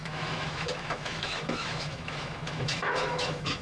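Clear plastic dome on a stand being lowered over a person's head: light clicks and a short squeak about three seconds in, over a steady low hum.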